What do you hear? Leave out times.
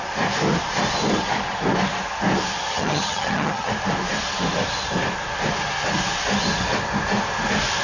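Steam locomotive working under steam.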